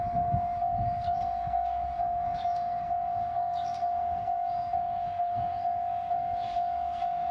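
Railway level-crossing warning bell ringing in an even rhythm, about two strikes a second on one steady pitch, as a diesel multiple-unit train approaches the station with a low rumble. Birds chirp briefly now and then.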